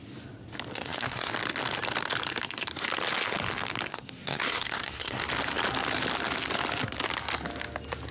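Plastic wrappers of Ottogi Yeul Ramen instant-noodle packs crinkling as the packs are pulled off a shelf and handled. The crinkling starts about half a second in and goes on with a few short breaks.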